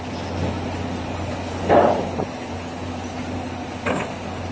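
Construction-site machinery humming steadily, with a short loud clatter about one and a half seconds in and a few lighter knocks near the end.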